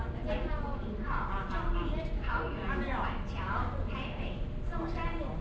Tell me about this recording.
in the station platform, Station information broadcast, The train passed